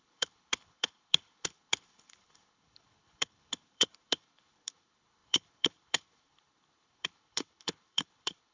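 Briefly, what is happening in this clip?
A hatchet chopping a small stick of wood. A few single, heavy strikes come first.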